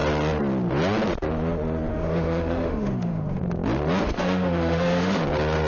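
Motocross dirt bike engine revving hard under load, its pitch dipping and climbing again a few times as the rider works the throttle.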